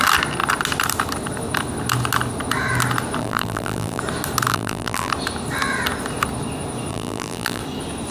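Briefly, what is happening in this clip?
Plastic 3x3 Rubik's Cube being turned by hand: quick runs of clicking, scraping layer turns in bursts.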